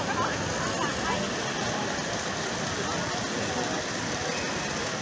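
Steady splashing of running fountain water, with people's voices faint in the background.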